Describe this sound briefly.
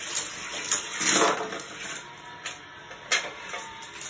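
Die-cast toy cars rattling and clattering on a plastic Hot Wheels garage track set.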